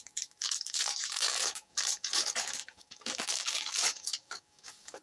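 Clear plastic card bag crinkling and rustling as fingers work it open, in irregular bursts that thin out near the end.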